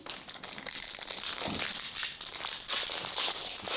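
Foil wrappers of Upper Deck Marvel Annual trading-card packs crinkling as they are handled, an irregular crackle.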